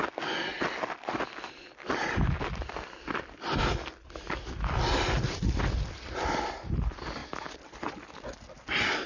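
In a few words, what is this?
footsteps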